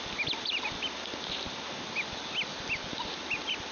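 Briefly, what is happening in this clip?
Ducklings peeping without pause, many short high-pitched peeps overlapping, over a steady background hiss.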